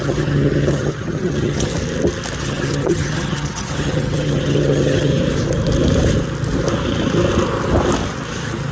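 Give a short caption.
Strong snowstorm wind buffeting the microphone: a low rushing rumble that swells and eases in gusts.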